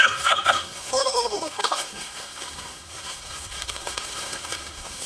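A woman's brief laughter, then soft fabric rustling and handling as a feather-down pillow insert is stuffed into a cotton pillow cover.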